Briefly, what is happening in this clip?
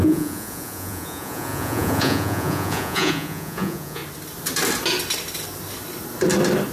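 Irregular metal clanks and knocks of tyre-changing work at a tyre changer and wheel balancer.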